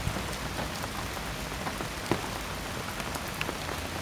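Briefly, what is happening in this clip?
Steady rain falling, with individual drops ticking sharply close by.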